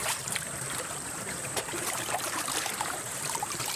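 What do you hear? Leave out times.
Muddy water sloshing and splashing as a soldier in a ghillie suit crawls on his belly through a shallow water-filled ditch, with many small splashes.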